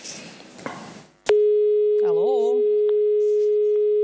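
Telephone line tone over the studio's call-in line: after about a second and a half a loud, steady single tone starts suddenly and holds. It is the sign that the caller has hung up and the line is dead.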